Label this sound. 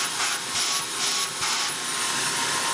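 vacuum cleaner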